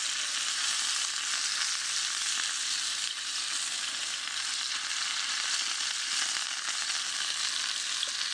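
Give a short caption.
Pork rib pieces frying in hot oil in a square nonstick pan: a steady sizzle with fine crackling.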